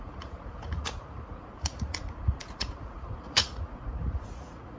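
Glock 26 pistol being reassembled: its metal slide is worked back onto the polymer frame over the recoil spring, making a series of sharp clicks, the loudest about three and a half seconds in.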